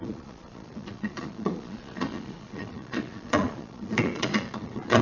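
Hands working a wiring loom along a car's underbody, giving irregular light clicks and taps, with a few louder knocks near the end.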